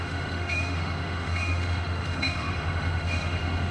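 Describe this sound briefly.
An EMD SD40-2 diesel locomotive's 16-cylinder engine rumbles steadily as it slowly approaches at the head of a loaded train.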